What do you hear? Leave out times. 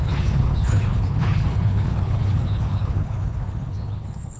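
Outdoor ambience.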